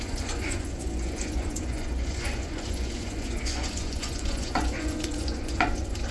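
Butter and vegetable oil sizzling steadily in a hot nonstick pan as a lump of butter melts and is stirred about with a wooden spoon.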